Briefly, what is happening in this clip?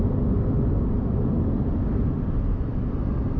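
Steady, loud road and engine noise heard from inside a passenger minivan driving along a highway.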